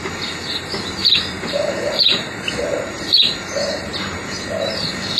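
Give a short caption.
Small songbirds calling: a busy run of short high chirps, thinning out.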